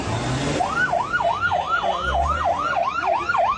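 Emergency-vehicle siren on a fast yelp, sweeping up and down about three times a second, starting about half a second in over the noise of a crowd.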